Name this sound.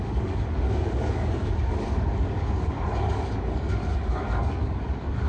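freight train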